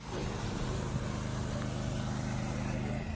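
Fire truck engine running steadily, a low even drone under a steady hiss.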